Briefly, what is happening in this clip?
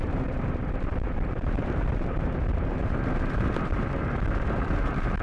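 Motorcycle riding at speed, heard from the rider: a heavy wind rumble over the microphone with the engine running steadily underneath, its note shifting a little with the throttle.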